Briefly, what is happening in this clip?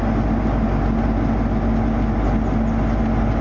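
Class 43 InterCity 125 diesel power car idling at a standstill: a loud, steady engine drone with a constant low hum.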